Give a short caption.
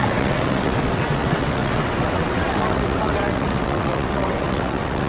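Steady hiss of rain and traffic on a wet city street, with faint, indistinct voices of passersby.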